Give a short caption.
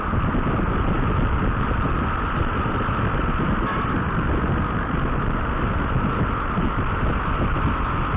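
Loud, steady vehicle noise of riding along a road: engine and road rumble with a constant rushing hiss, unchanging throughout.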